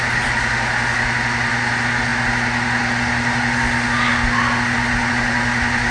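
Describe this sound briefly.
Steady car cabin noise while driving: engine hum and tyre and road noise, with a constant low drone.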